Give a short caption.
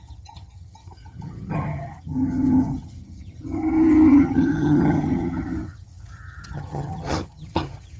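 A herd of zebu-type cattle, cows and calves, mooing.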